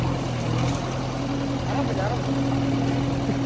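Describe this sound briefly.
A JCB backhoe loader's diesel engine running steadily while its arm knocks down brick and concrete walls.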